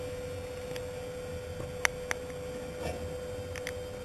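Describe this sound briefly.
Old Dźwigi i Anteny passenger-goods lift starting off and travelling.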